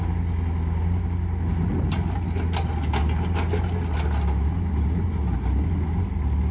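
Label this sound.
excavator engine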